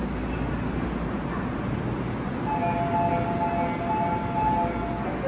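Subway train at a platform with a steady hum, and a door-closing warning chime of repeating two-note tones starting about two and a half seconds in and lasting about two seconds as the train doors and platform screen doors close.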